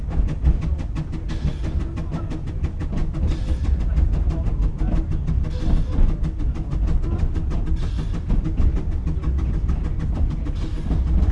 Steamers Descent from Torpantau, Merthyr Tydfil, Wales, UK - Steam Train
A narrow guage steam train makes the easy descent from the highest point on this railway in the Brecon Beacons National Park. The recorder and two mics are on the floor of the guard's van and the shotgun pointing along the length of the short train through an open doorway. There are glimpses of the Welsh accent and sounds of the train.
MixPre 3 with 2 x Rode NT5s + Rode NTG3. I always use omni capsules on the NT5s.